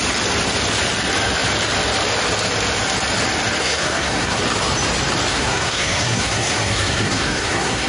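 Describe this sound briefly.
Märklin HO model trains running on the layout: a steady whirr of the small locomotive motors and wheels on the track, with a few light ticks.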